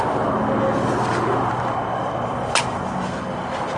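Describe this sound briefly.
Steel WASR-3 .223 magazine being rocked and pushed into the magazine well of a Zastava M90 AK-pattern rifle.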